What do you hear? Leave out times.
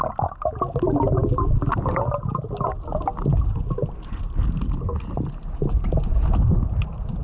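Muffled underwater sound through an action camera's waterproof housing: a low rumble of moving water with gurgling and bubbly bursts that come and go in uneven surges.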